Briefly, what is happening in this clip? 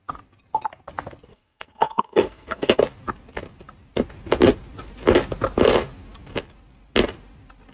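Edible chalk (ayilo) being bitten and crunched close to the microphone: sharp cracking bites and gritty chewing in two long runs, with quiet pauses between them.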